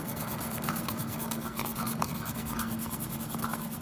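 Colored pencil scratching over frosted shrink plastic in short, light shading strokes, with a faint steady hum underneath.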